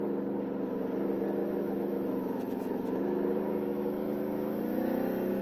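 ATV engine running at low speed, its pitch dipping slightly and then rising and holding a little higher from about halfway through.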